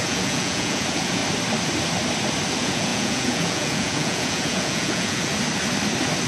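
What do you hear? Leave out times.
Mountain stream rushing over rocks: a steady, even rush of water.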